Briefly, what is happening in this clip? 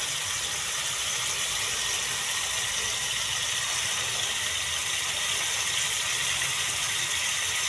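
Goat intestines simmering and sizzling in oily liquid in a pan on a lit burner: a steady crackling hiss that grows slowly louder.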